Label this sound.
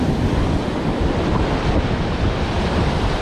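ocean surf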